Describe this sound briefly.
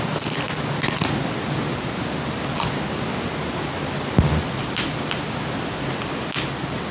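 Tiny plastic miniature pieces clicking and tapping as they are handled.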